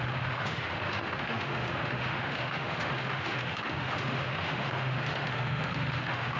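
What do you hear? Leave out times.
Pan of soup boiling, a steady hiss of bubbling with many small pops, over a low steady hum.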